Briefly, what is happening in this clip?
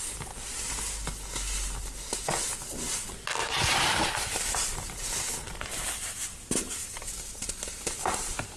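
Blocks of compressed baking soda crushed and crumbled by hand into loose powder: irregular crunches and crumbly crackles.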